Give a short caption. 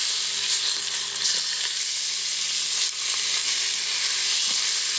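Chicken breasts sizzling steadily in ghee in an Instant Pot's stainless steel inner pot on the sauté setting as they are flipped with metal tongs, with a few faint clicks as the tongs touch the pot.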